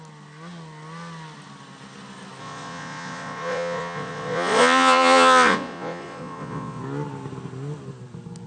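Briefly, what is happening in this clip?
2009 Can-Am Renegade 800R ATV's V-twin engine, breathing through an aftermarket MBRP exhaust can, running at varying throttle.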